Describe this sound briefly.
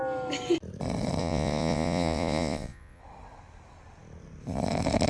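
Dog snoring loudly in deep sleep.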